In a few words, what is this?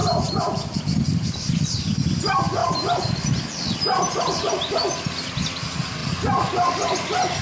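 animal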